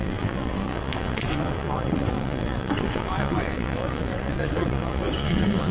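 Ambience of a large sports hall during a fencing bout: murmured voices with a few sharp knocks and thuds in the middle.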